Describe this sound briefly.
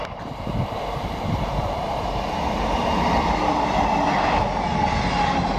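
Class 158 diesel multiple unit passing along the main line.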